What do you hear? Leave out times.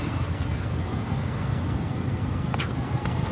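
Street traffic: motor scooters and cars passing, making a steady low rumble, with a few faint clicks.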